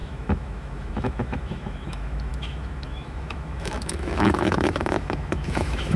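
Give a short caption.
Crimping pliers and plastic heat-shrink butt connectors handled and squeezed onto wires in a harness splice.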